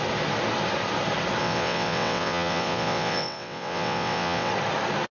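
Steady rushing roar, typical of a high-pressure gas burner firing under a large aluminium biryani pot, with a brief high squeak about three and a half seconds in. The sound cuts out for an instant near the end.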